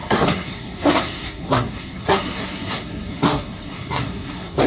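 Handheld garment steamer worked over a hanging black abaya: about seven short swishes, roughly one every two-thirds of a second, as the steamer head is stroked along the fabric, over a faint steady hum.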